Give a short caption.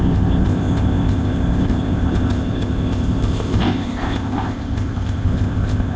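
JCB 3CX backhoe loader's four-cylinder diesel engine running steadily, its low note shifting several times, with a few sharp knocks.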